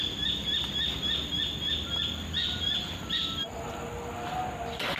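A bird calling outdoors, a quick run of short, repeated high chirps about three a second, which stops a little over halfway through. A sharp knock near the end.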